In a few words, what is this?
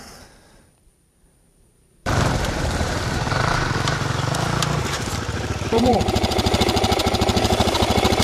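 motorcycle engine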